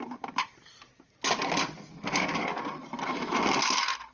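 Small plastic toy car rattling along a Little Tikes plastic raceway track. A few light clicks come first, then a dense clatter starts about one and a half seconds in and lasts nearly three seconds.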